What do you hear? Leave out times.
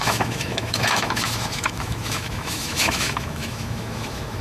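Scattered scuffs, clicks and rustling of someone shifting about and handling the camera, over a faint steady low hum.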